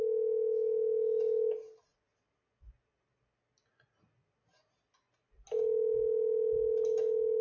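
Ringback tone of an outgoing phone call played through a phone's speaker: two rings, each a steady tone about two seconds long, about four seconds apart, while the called number rings.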